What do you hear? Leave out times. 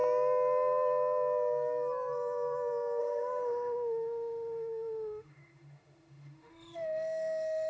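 A pack of wolves chorus-howling, several voices holding long notes at different pitches at once, set off by a car alarm.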